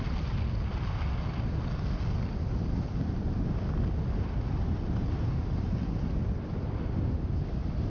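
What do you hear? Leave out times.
Strong wind buffeting the microphone, with the steady rushing hiss of skis sliding over snow.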